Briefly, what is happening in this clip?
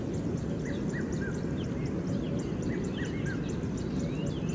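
A bird calling.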